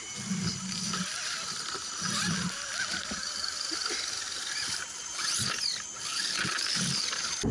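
Electric motors and geared drivetrains of scale RC crawler trucks whining in short bursts, rising and falling with the throttle, as they crawl over roots, over a busy background of forest birds and insects.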